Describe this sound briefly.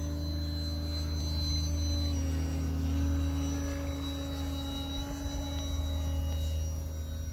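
Radio-controlled model Taylorcraft airplane's motor droning steadily in flight, its pitch shifting a little now and then.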